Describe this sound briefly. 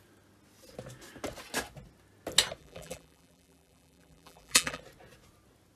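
Hand scraper rough-scraping the cast-iron underside of a Myford Super 7 tailstock base.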